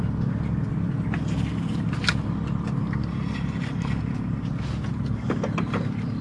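Steady low engine hum, with a few light clicks and knocks as the fishing rods and spinning reel are handled.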